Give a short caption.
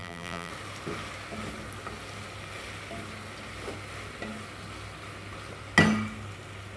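Shrimp, potato and carrot pieces frying in oil in a pan: a steady sizzle with stirring, over a low hum.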